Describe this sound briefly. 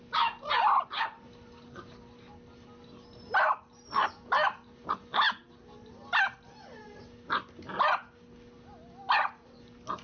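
Young European basset hound puppies barking during play: an irregular string of short, sharp puppy barks, some coming in quick pairs.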